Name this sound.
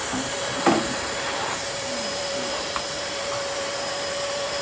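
vacuum cleaner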